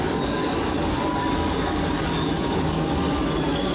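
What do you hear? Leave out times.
Barcelona Metro Line 1 Series 4000 train running at speed through a tunnel, heard from inside the carriage.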